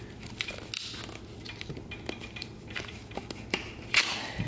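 Small metallic clicks and scrapes of pliers gripping and working a towel-wrapped boost valve sleeve stuck in a 4L80E transmission pump, with a brief rustle a little after four seconds in.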